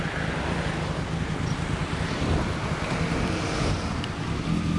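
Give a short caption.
Kawasaki ZZR1100 (Ninja ZX-11) inline-four engine running through an SP Tadao aftermarket muffler. It is mostly idling.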